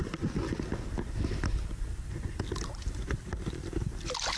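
Wind rumbling on the microphone, with repeated knocks and clatter against the canoe as a smallmouth bass is handled over the side. A brief splash of water comes near the end as the fish is put back in the water.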